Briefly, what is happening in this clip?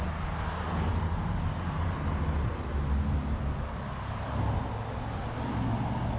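Road traffic on a multi-lane street: a steady hum of car engines and tyre noise.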